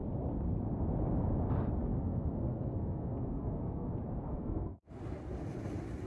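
Ocean waves breaking against the rock riprap, a loud low rumble of surf mixed with wind buffeting the microphone. About four and a half seconds in it cuts off sharply and gives way to a steadier, hissier wash of surf and wind.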